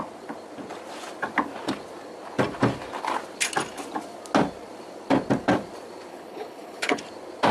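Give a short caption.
Irregular small clicks and knocks as a black workpiece is set down, shifted and clamped on a bench drill press's metal table and the chuck is handled; the drill motor is not running.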